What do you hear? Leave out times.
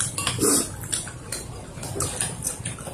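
People eating noodle soup with spoons from bowls: scattered short clicks of spoons on bowls and slurps.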